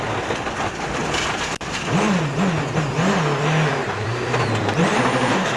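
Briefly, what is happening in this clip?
Citroën Xsara WRC rally car's turbocharged four-cylinder engine heard from inside the car, revs rising and falling again and again over a dense rush of gravel and dust noise, as the car goes off the line into the roadside grass.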